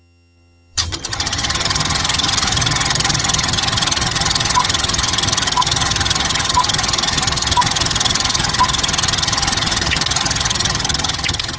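Film projector running, a steady rattling whir with a low hum, starting with a click about half a second in. Five short beeps come one second apart as a countdown leader ticks down, and two short clicks sound near the end.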